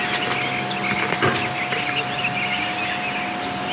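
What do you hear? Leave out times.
Distant outdoor basketball play.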